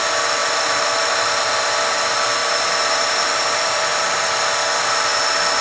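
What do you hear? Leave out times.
OOYA RE2-1450D radial arm drill press with its spindle running idle, not cutting, at its top speed of 1985 RPM. The geared headstock gives a steady whine made of several steady tones, with no change in speed.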